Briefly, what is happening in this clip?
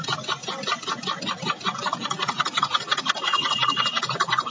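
Metal spoon whisking yogurt in a stainless steel tumbler: rapid, regular clinking and scraping strokes against the steel.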